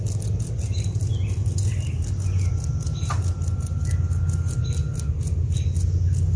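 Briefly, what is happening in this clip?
Outdoor ambience: scattered short bird chirps over a low wind rumble on the microphone, with fine crackling clicks throughout.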